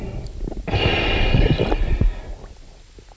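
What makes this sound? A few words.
breathing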